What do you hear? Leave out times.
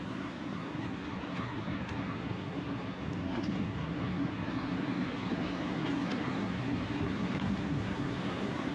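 Steady hum of city traffic, slowly growing a little louder, with a few faint, brief high ticks scattered through it.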